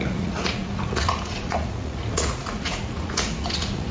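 Close-miked eating sounds: chewing a crumbly cream puff, with about five short sharp crackles and mouth clicks over a low steady hum.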